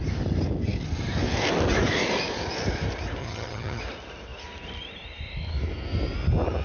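Arrma Outcast RC car driven by a Surpass Hobby brushless motor, running along a gravel track, with a high electric whine that rises in pitch past the middle as it speeds up.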